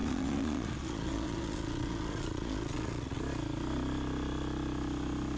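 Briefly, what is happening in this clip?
Enduro dirt bike engine running loud and continuously, its pitch rising and falling repeatedly as the throttle is worked.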